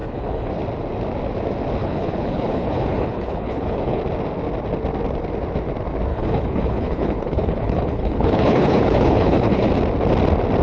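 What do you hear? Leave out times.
Wind rushing over the microphone of an Aprilia Sportcity Cube 250 scooter under way, mixed with the running of its engine.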